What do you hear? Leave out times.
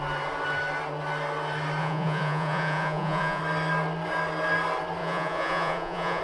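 Inertia starter of a Shvetsov ASh-62 radial aircraft engine being hand-cranked, its flywheel winding up with a whine that climbs slowly in pitch and pulses regularly with the cranking.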